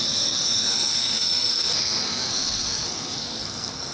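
Mould King 33043 Super F micro quadcopter's motors and propellers whining in flight: a high, steady whine that grows louder about half a second in, then fades as the drone climbs away.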